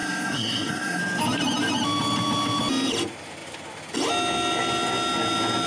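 3D printer's stepper motors whining as it drives a Sharpie pen through plotting moves. Each move gives a steady tone that jumps to a new pitch when the next one starts. The motors stop for about a second near the middle, then run again.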